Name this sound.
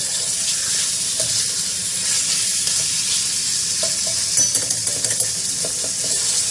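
frying meat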